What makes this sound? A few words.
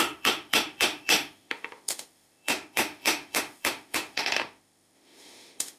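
hammer on anvil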